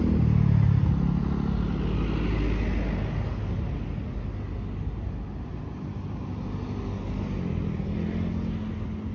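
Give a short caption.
Road traffic passing on a bridge: cars and motorcycles driving by over a steady background of traffic noise.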